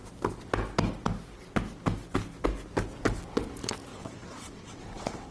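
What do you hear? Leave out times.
Hands patting and pressing whole wheat bread dough flat on a floured granite countertop.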